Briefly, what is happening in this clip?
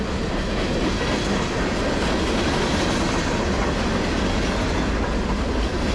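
Freight train cars rolling past close by: a loud, steady rumble of steel wheels on rail with clickety-clack over the rail joints.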